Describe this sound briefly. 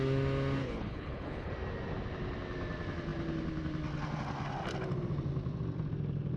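Two-stroke Yamaha Zuma scooter engine with a 70cc Malossi cast-iron big-bore kit and Malossi expansion-chamber exhaust, ridden hard, its pitch rising and falling over and over as the throttle is opened and closed.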